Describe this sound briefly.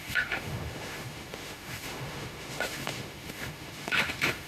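Paintbrush working over a metal gate frame, with a few light clicks and taps as the brush knocks against the metal.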